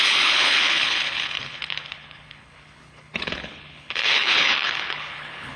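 Red Rhino Dark Magic 500-gram fireworks cake firing its final shots: dense crackling from gold crackle stars that fades out over about two seconds. A sharp shot comes about three seconds in, then one more loud crackling burst that dies away.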